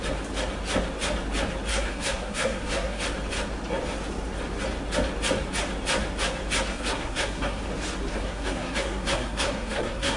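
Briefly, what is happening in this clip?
Chef's knife finely chopping parsley and coriander on a plastic cutting board.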